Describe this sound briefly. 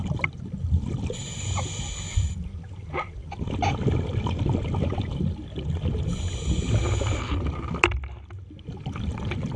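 Underwater scuba breathing through a regulator, heard close up.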